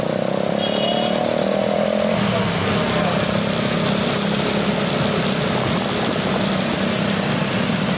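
Big motorcycle's engine running under way in traffic, its pitch rising over the first couple of seconds and then settling to a steady run. A short high beep sounds about a second in.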